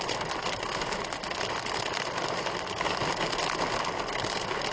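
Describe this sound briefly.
Heavy rain drumming on a car's roof and windscreen, heard from inside the cabin as a dense, steady patter of countless drops.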